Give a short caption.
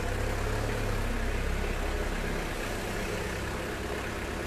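A small car's engine running at low speed as it pulls into a parking space on wet tarmac.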